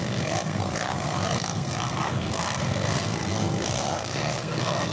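Motocross dirt bikes racing on the track, their engines blending into a steady drone.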